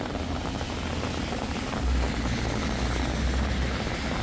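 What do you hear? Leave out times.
Heavy rain falling steadily and pattering on surfaces, with scattered sharper drop ticks.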